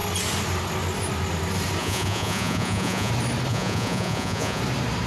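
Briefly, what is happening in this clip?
Steady low rumble of motor-vehicle engines and traffic. A few sharp clicks and knocks come from a plastic motorcycle instrument cluster being handled and taken apart.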